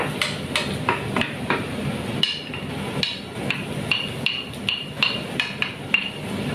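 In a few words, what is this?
frying pan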